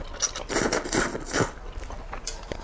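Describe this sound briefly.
Eating thick rice noodles from hot spicy broth with chopsticks.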